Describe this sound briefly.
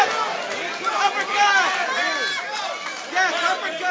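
Crowd of spectators talking and calling out, many voices overlapping throughout.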